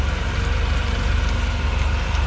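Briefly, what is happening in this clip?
Steady low rumble of a vehicle engine and road noise as the vehicles crawl along at procession pace.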